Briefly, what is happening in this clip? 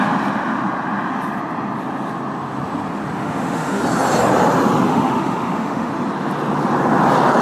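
Road traffic on a 40 mph dual carriageway: cars and vans drive past one after another, each pass swelling and fading, about six in all. There is a single sharp click late on.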